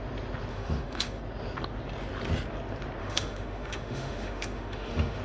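Eating rice and egg omelette curry by hand: fingers squishing and mixing the rice against a plate, with chewing. Scattered light clicks and a few soft knocks are heard through it.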